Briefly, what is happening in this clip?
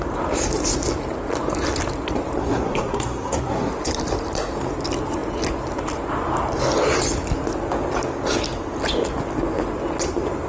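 Close-miked eating.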